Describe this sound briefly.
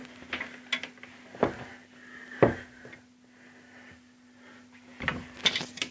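Clothes being rummaged in a wooden wardrobe: rustling with irregular knocks and bumps against the wooden cupboard and the handheld phone.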